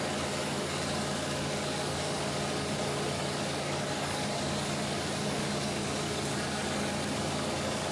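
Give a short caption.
Cummins 100 kW natural gas generator set, its Ford LSG-8751 V8 engine running steadily at its 1800 rpm governed speed: a constant, unchanging hum.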